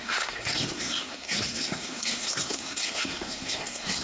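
Hand hoes scraping and striking soil as weeds are scuffled out around small plants, in irregular strokes a second or so apart.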